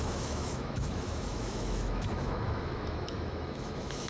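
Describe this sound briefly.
A sheet of paper rustling and rubbing as it is folded and its creases are pressed flat by hand against a tabletop, with a few short sharp crackles of the paper.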